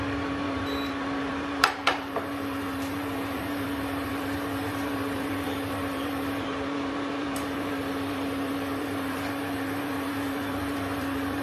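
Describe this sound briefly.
Portable induction cooktop running under a pan: a steady electrical hum with its cooling fan.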